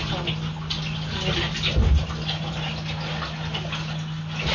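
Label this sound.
kitchen tap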